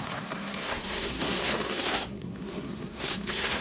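Crinkling of a thin clear plastic wrapper as a packaged tote bag is handled and pulled at, with a short lull a little after halfway.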